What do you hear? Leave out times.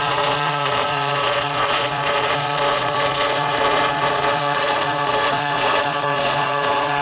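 MIG welding arc on an aluminum hull seam.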